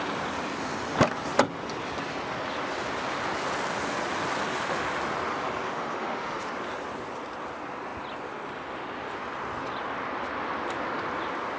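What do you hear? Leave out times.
Steady outdoor traffic noise.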